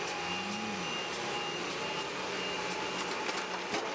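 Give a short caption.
Caterpillar tracked excavator's diesel engine and hydraulics running steadily under load while it digs soil and swings to dump it into a tipper truck, with a humming tone that steps up and down in pitch. Scattered knocks and clatter of soil and stones falling into the truck's steel bed.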